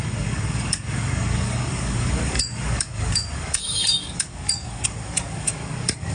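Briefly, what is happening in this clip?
Zippo lighter's metal case clicking.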